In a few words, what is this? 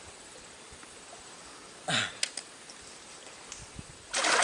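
water splash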